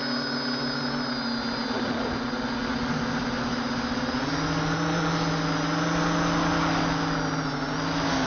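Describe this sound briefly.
Electric motors and propellers of an RC tricopter heard from its onboard camera: a steady buzzing whine whose pitch dips and climbs as the throttle changes.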